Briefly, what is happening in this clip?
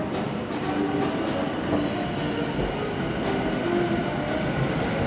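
Tokyu 5050 series (4000 subseries) electric train pulling out of a station. Its traction motors whine and rise in pitch as it gathers speed, and the wheels clack over rail joints, growing louder as the cars go past.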